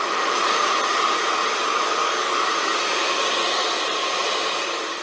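Handheld hair dryer blowing steadily, fading in at the start and out near the end.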